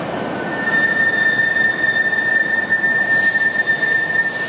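Manchester Metrolink M5000 tram's steel wheels squealing on a tight curve in the track as it runs slowly past, over the noise of the tram running. One steady high squeal starts about a second in, holds for nearly four seconds and cuts off sharply near the end.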